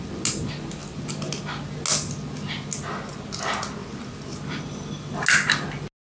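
An eggshell being cracked and pried apart by fingers: a few small sharp clicks and cracks, the loudest about two seconds in and again near the end, then the sound cuts off suddenly.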